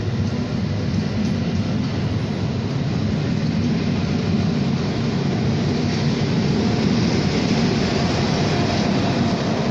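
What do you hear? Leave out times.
A passenger train rolling slowly past along a station platform.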